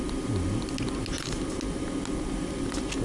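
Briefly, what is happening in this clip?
Clear plastic zip-lock packet crinkling and crackling as it is handled and opened, a run of short, sharp irregular clicks, over a steady low hum.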